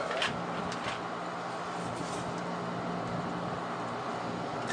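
Steady low machine hum in a workshop, with a few light clicks and taps of small parts being handled at the bench.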